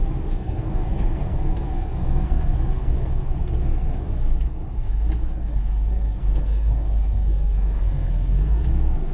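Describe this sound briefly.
Truck engine running under load on a rough dirt track, heard from inside the cab as a steady low rumble, with frequent sharp rattles and knocks from the cab jolting over the bumps.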